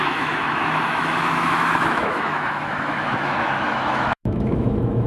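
A car driving past on the road, its engine and tyre noise swelling and then easing off. The sound cuts off abruptly about four seconds in and gives way to a steady low engine hum.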